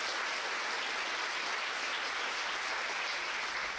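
Audience applauding: many hands clapping together in a steady, even patter.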